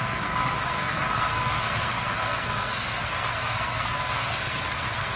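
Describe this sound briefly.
Freight train with a diesel locomotive running past, a low steady rumble.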